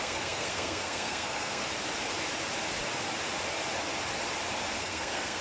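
A steady, even hiss with no distinct sounds over it.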